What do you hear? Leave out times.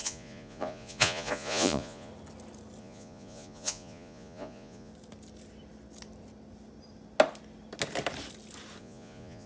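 Kitchen shears snipping fat off raw pork spare ribs: scattered short, sharp snips.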